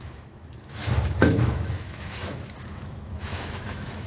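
A single footstep thud on a steel stair, with a sharp click about a second in, then a low steady background rumble.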